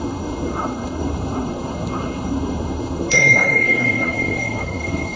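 A single bright ding of a mobile phone's message alert about three seconds in, ringing out slowly over the next two seconds, over a low steady room hum.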